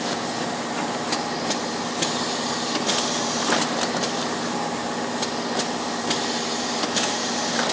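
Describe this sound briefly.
Automatic cartoning machine running, packing small carton packs into a larger carton: a steady mechanical hum and whine with frequent sharp clicks and knocks from its moving parts.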